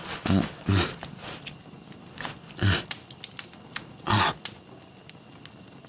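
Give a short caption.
A man's voice making short, low moans and grunts, about seven in all, spaced irregularly with quiet breathing gaps and faint small clicks between them.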